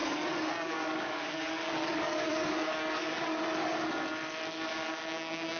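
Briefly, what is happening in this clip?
A pack of Porsche 911 GT3 Cup race cars running at high revs on track, their flat-six engine notes overlapping in a steady, loud mix as the cars pass and pull away.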